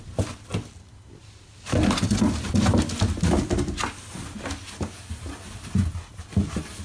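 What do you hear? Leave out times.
Kittens scrabbling and batting at a cardboard box.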